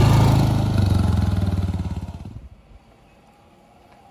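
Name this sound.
ATV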